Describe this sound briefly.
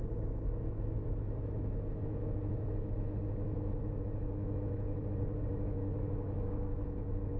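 1984 Suzuki GSX-R400's inline-four engine running under way at road speed over a steady rumble of wind and road noise.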